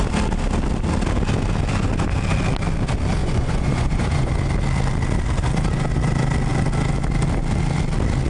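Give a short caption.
Motorcycle engine running steadily while under way, its pitch shifting up and down with speed, over a constant low rush of wind noise.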